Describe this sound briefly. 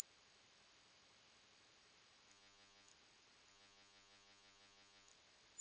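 Steady, high-pitched 7998 Hz sine-wave test tone, a single pure tone held at constant level.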